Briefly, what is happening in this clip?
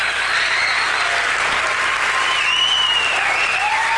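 Audience applauding steadily, with high whistles gliding above the clapping.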